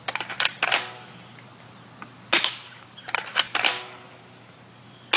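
Spring-powered airsoft gun being cocked and fired: a string of sharp clicks and snaps, the two loudest about two and a half and five and a quarter seconds in. After a couple of the clicks comes a brief metallic ring.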